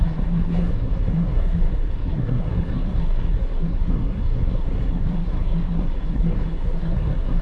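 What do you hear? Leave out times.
Dump truck's diesel engine and drivetrain running in a steady low drone, heard from inside the cab.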